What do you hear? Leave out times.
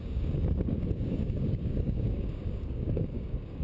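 Airflow buffeting the microphone in paraglider flight, a loud, steady low rumble.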